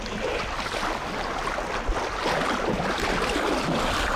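Small surf washing and splashing in the beach shallows, with a brief low thump of wind on the microphone about two seconds in.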